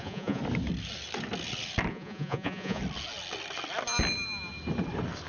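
A BMX bike riding on skatepark ramps, with rolling tyre rumble and noise from the moving camera. Scattered knocks come from the bike, the loudest about four seconds in, followed by a brief high ringing squeal.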